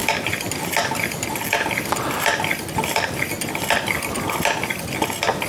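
Hand-lever pump of a gearcase pressure tester being worked in a steady rhythm, a short metallic click at each stroke, about three strokes every two seconds. It is pressurising a resealed outboard lower unit towards 12 PSI to check that the seals hold.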